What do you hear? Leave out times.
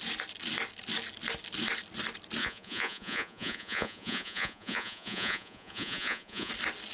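Kitchen knife slicing a head of white cabbage thinly on a wooden cutting board.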